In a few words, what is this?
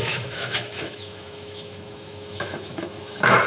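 chopping board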